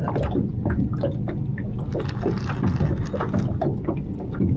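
Small waves lapping against the side of a small boat: irregular little splashes and knocks over a low steady rumble.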